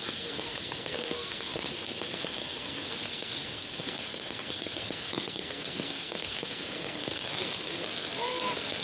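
Heavy rain falling steadily on foliage, roofs and a waterlogged mud path, with sharp drops and taps that come thickest about halfway through. A few faint calls sound in the background near the end.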